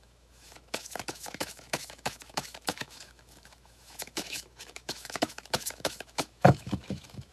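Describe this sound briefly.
Sticky adhesive tape dabbed onto a velvet cloth and peeled off again to lift dust, making irregular crackly tearing sounds.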